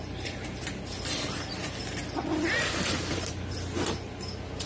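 Knife cutting through packing tape on a cardboard shipping box: scraping and creaking of the cardboard with a few sharp clicks, and a brief cat cry about three seconds in.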